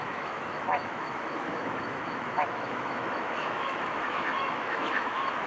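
Waterfowl calling: two short, loud calls about a second and a half apart, then a few fainter ones, over steady background noise.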